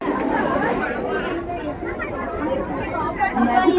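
Busy market crowd chatter: many voices talking over one another without pause, after a brief dropout at the very start.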